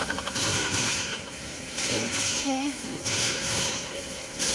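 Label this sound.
impact wrench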